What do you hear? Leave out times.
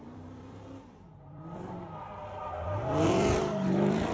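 Supercharged 6.2-litre Hemi V8 of a Dodge Charger Hellcat under hard throttle while drifting.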